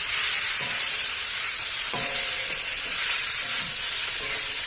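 Macaroni and scrambled egg sizzling in a metal kadhai while a spatula stirs it, scraping the pan about every second or so.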